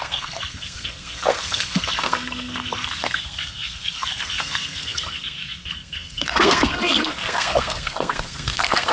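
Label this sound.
water splashing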